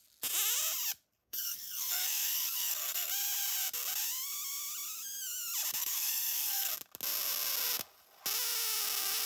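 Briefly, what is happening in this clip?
High-voltage arc from a homemade flyback-transformer generator, drawn between a wire and a fluorescent lamp's pin, buzzing and whining. Its pitch swoops up and down with several breaks.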